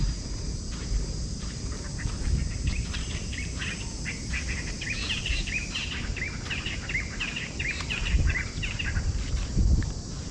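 Insects buzzing steadily, with a bird calling in a long run of quick chirps through the middle. Low rumbling and thumps run underneath.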